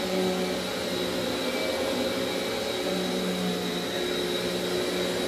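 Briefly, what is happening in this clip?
Simplicity upright vacuum cleaner running steadily on carpet: a constant motor drone with a thin high whine over it, the low hum swelling and easing a little as the cleaner is pushed back and forth.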